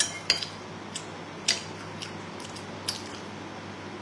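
A person chewing a mouthful of rice, with a few sharp short clicks over a steady low hum.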